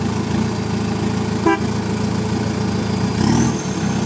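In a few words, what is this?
jeep engine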